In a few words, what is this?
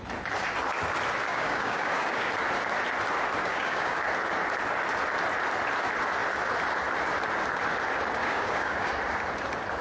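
applause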